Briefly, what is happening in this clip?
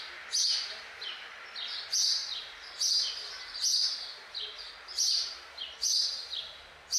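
House sparrows chirping.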